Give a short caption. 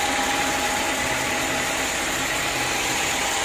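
Homemade band sawmill running steadily: a continuous mechanical hum with a few steady whining tones from the motor and blade.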